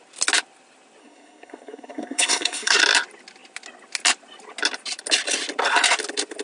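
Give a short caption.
Scattered small clicks, taps and scrapes of hand tools and wires being handled on a wooden workbench, with a few sharper clicks, as a screwdriver fastens wires into the terminals of a motor speed controller.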